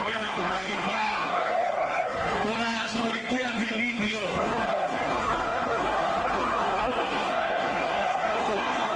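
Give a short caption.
A man making a speech over a public-address system to a large outdoor crowd.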